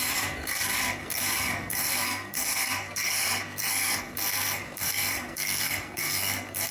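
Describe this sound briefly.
Electric grinding wheel sharpening a bandsaw blade one tooth at a time.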